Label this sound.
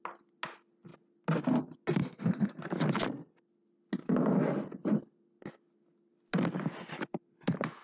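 scraping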